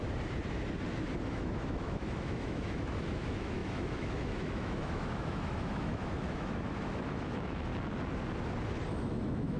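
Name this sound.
wind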